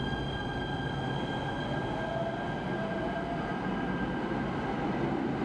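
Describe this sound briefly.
Electric light rail train pulling out of an underground station: a steady motor whine over the rolling rumble of the wheels, with wheel squeal.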